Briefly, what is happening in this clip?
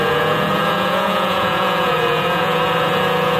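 FPV quadcopter's brushless motors and propellers whining, the pitch rising and falling with the throttle, heard from the onboard camera.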